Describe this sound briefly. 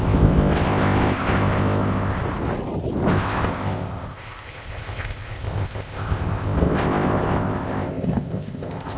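Wind rushing over a helmet camera's microphone at downhill riding speed, mixed with mountain bike tyres rolling over loose dirt and gravel.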